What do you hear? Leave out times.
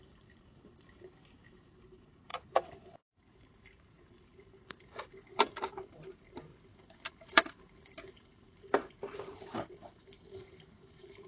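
Water splashing, with scattered sharp clinks and knocks.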